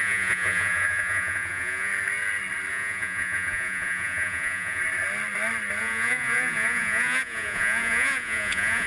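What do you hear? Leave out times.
Ski-Doo 600 RS snowmobile's two-stroke twin engine running at low, steady revs.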